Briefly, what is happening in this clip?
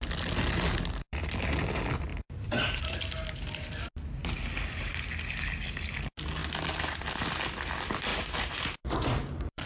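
Crinkling plastic and crunching chips as a bag of chips is crushed by hand and the pieces are worked around in plastic bags.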